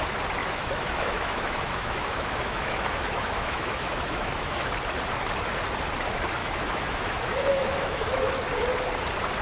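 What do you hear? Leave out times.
Tropical rainforest at night: a steady, high-pitched insect chorus drones without a break over a constant hiss.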